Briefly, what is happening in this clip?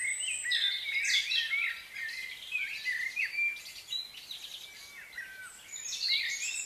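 Birds chirping and twittering, many short calls overlapping in a busy chorus that swells and eases.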